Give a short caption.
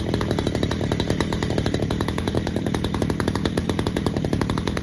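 Robin NB351 two-stroke brushcutter engine running on test.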